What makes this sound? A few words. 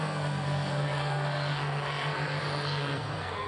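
diesel engine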